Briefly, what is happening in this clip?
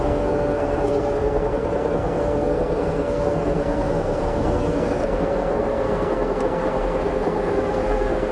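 Case Minotaur DL550 compact dozer loader's diesel engine running steadily under load while the machine climbs onto a trailer deck.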